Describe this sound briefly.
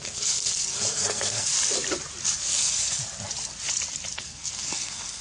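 Dry fallen leaves rustling and crackling as macaques move about on them.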